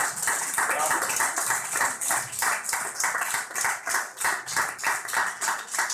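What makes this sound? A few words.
applause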